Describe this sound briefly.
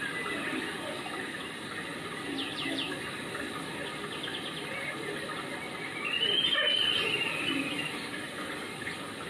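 Steady rain and running water.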